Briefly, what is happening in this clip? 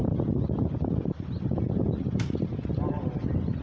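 Wind buffeting the microphone with a low rumble through most of the stretch.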